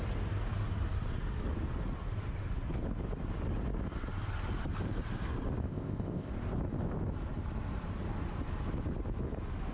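Steady traffic noise from the back of a moving motorbike taxi weaving through jammed city traffic: the motorbike's engine and the cars around it.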